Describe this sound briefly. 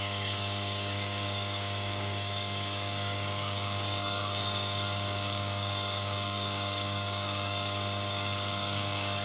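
Yihua 968 soldering and desoldering rework station running with its case open: a steady buzzing hum.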